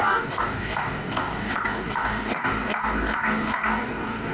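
Kitchen knife slicing a peeled onion thinly on a wooden cutting board: about ten even strokes, a little under three a second, each blade cut ending in a tap on the board, stopping near the end.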